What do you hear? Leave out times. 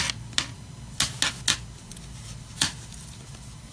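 A Sharpie marker clicking and tapping on a hard wood-grain floor as a kitten bats it with its paws.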